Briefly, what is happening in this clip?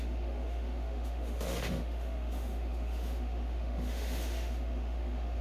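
A knife slicing packing tape on a cardboard shipping box, with scattered scrapes, rasps and clicks as the cardboard flaps are handled. A steady low hum runs underneath.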